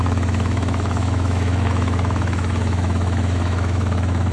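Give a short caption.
Robinson R22 Beta II helicopter running on the ground: its two-bladed main rotor and piston engine make a loud, steady low beat.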